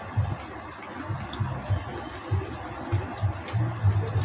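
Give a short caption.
Close-up mukbang eating sounds: wet chewing and lip smacks with scattered small clicks as two people eat crispy fried pig's head by hand.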